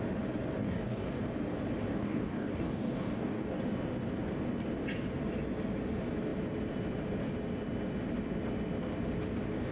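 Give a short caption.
Steady cabin noise of an Airbus A350-900 taxiing, its Rolls-Royce Trent XWB engines at idle.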